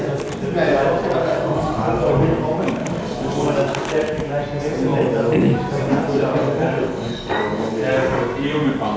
Weingarten, Deutschland - Waiting at the foyer
Waiting for an event to start, drinking a beer and watching the scene
glas, noise, speaking, people, waiting, background, talking
Weingarten, Germany